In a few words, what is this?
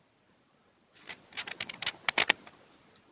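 handling noise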